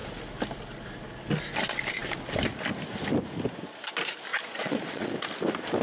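Gusty storm wind buffeting the microphone, with irregular sharp taps and gusts from about a second in. A low steady hum underneath drops out about halfway through.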